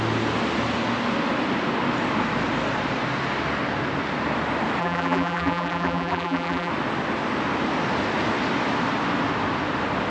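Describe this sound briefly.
Steady road traffic noise from cars passing on a busy multi-lane street.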